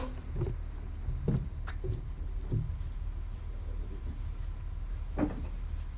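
Thumps and knocks of a boxed refrigerator being handled and carried onto a wooden porch, the loudest one near the end, over a steady low rumble.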